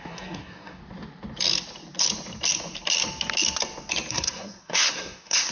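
Socket ratchet wrench clicking in short repeated bursts, about ten strokes from about one and a half seconds in, as a car battery's terminal clamp nut is tightened to reconnect the battery.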